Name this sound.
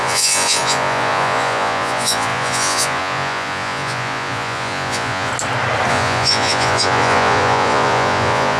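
metal tools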